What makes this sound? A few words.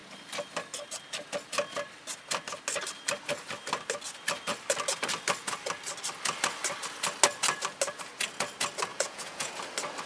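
wok stirring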